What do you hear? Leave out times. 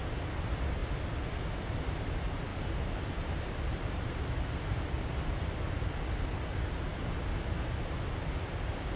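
Waterfall rushing steadily as many streams pour down a cliff into a pool.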